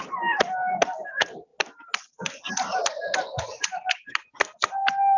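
A quick, irregular run of sharp clicks and taps, several a second, over faint wavering whistle-like tones; a steady higher tone comes in near the end.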